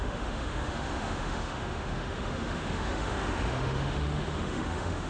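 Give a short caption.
Cars passing on a rain-soaked street, their tyres hissing on the wet tarmac over a steady low rumble of traffic.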